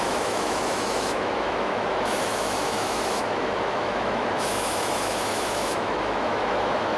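Gravity-feed paint spray gun hissing in four separate trigger pulls of a second or so each, test-spraying its fan pattern in stripes onto the wall, over the steady noise of a paint booth exhaust fan.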